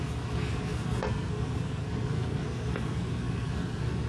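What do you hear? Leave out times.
A steady low hum runs throughout.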